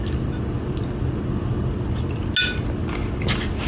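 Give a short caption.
Close-up eating sounds: chewing and light crunching of steamed vegetables and chicken, with many small clicks throughout.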